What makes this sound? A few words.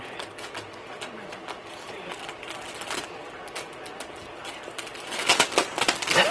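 plastic wrapper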